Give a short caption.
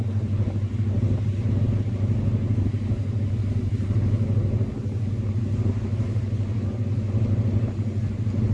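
Vehicle engine running steadily with a low, even drone.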